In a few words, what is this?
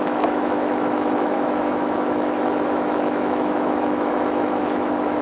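machine hum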